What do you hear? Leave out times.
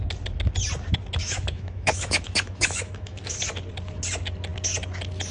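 Pomeranian puppies scrabbling about on artificial turf and against a wire pen: a rapid, irregular scratchy patter over a steady low hum.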